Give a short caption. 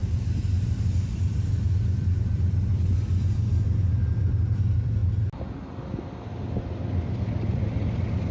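Union Pacific GE diesel locomotives pulling a long freight train past at close range.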